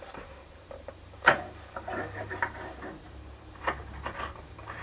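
Small clicks and knocks of a bow stick being fitted into the wooden holder of a homemade bow-threading machine and its metal hose clamp being handled, with one sharp click about one and a half seconds in.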